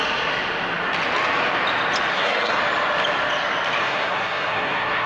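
Ambience of a busy badminton hall: scattered sharp racket-on-shuttlecock hits and faint shoe squeaks from several courts over an echoing background din.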